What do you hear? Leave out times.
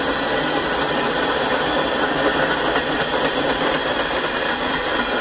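Freight train tank cars rolling past, their steel wheels running on the rails with a steady rumble and rattle.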